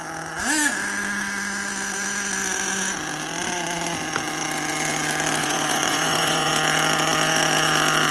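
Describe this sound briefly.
HPI Savage 4.1 nitro monster truck's 4.1 cc glow engine running.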